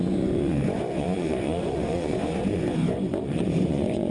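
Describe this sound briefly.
Motocross bike engine heard onboard at race pace.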